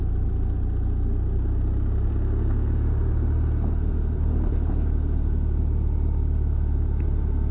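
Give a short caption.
Motorcycle cruising at a steady pace, heard from on the bike: a continuous low engine drone mixed with wind and road noise.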